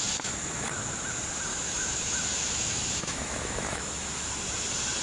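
Steady high-pitched drone of an insect chorus in summer woods, with a short run of faint chirps about a second in and a few faint clicks.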